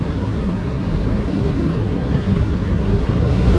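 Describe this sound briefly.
Sea waves washing and breaking on the shore, with wind rumbling on the microphone.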